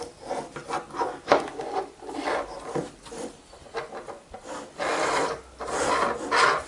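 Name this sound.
handling noise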